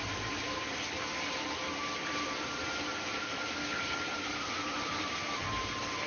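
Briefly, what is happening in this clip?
Water running from a bathtub spout into an empty tub, a steady rushing stream with no change.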